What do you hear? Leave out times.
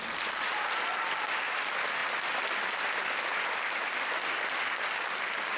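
Theatre audience applauding steadily.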